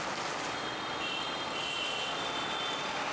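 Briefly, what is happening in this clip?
Heavy truck hauling a tank-container trailer driving slowly past and pulling away.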